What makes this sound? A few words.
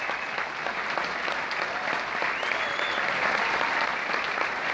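audience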